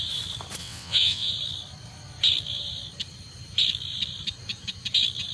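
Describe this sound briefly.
Crake calling.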